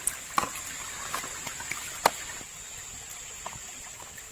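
Wood fire crackling under a pot of bamboo shoots simmering in coconut milk: scattered sharp pops and clicks, the loudest about two seconds in, over a steady high hiss.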